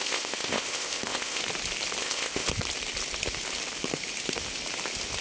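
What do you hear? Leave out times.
Steady rain falling on a surface, a continuous hiss dotted with the sharp ticks of individual drops and the occasional heavier, duller drip.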